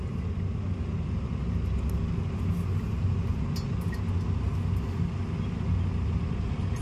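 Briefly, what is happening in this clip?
Steady low machine drone.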